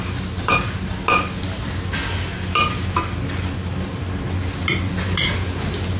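A spoon clinking and knocking against a plate about seven times, at irregular spacing, as rice is mixed on it; a steady low hum runs underneath.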